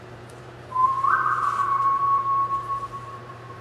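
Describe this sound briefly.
Whistling: two long held notes, each opening with a quick slide up.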